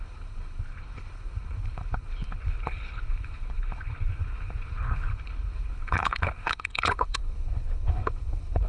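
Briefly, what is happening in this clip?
Water sloshing and gurgling around a GoPro in its waterproof housing, over a steady low rumble.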